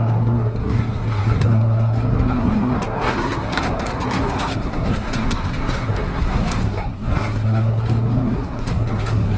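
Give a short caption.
Rally car's engine heard from inside the cabin, driving hard along a gravel road.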